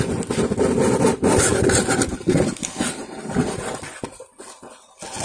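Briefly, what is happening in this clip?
Cardboard postal box being opened by hand: the flaps scraping and rubbing, with a few sharp clicks.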